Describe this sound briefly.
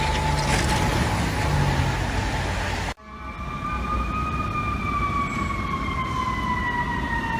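FDNY fire truck sirens wailing, each long tone sliding slowly down in pitch.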